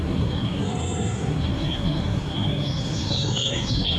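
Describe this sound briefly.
Small birds chirping and calling in woodland: many short, high chirps come and go in clusters.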